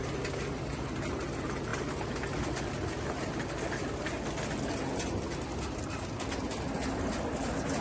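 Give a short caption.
Diesel tractor engine running steadily as it powers a potato harvester, with the rattle of the harvester's moving conveyor webs and chains.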